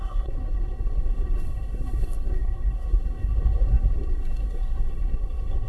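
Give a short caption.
Steady low rumble of a car driving slowly along an unpaved gravel road, heard from inside the cabin.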